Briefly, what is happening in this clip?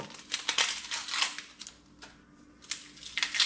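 Dry, papery onion skin crackling and tearing as it is peeled off a white onion by hand, in repeated rustles, with about six sharp knocks of the knife and onion against a plate.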